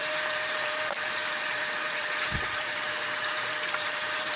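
Small aquarium filter pump running steadily with water moving. Over it come a sharp click about a second in and a short dull knock in the middle, from fittings being handled on the tank top.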